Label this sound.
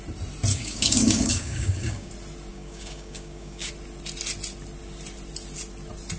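kitchen tap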